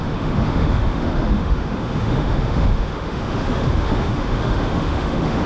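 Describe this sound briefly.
Steady wind noise buffeting the microphone over the rush of rough water and breaking waves in a boat inlet.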